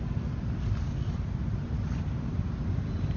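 Steady high-pitched insect drone over a constant low rumble, with a couple of faint short chirps.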